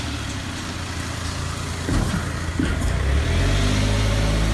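A motor vehicle's engine running nearby, growing louder about three seconds in and then settling into a steady idle.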